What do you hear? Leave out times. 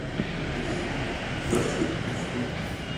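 Steady background noise with no clear pitch.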